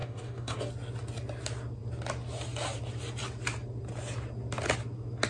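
A ribbon being pulled off a small cardboard gift box and the box handled: scattered soft rustles and light taps of card, over a steady low hum.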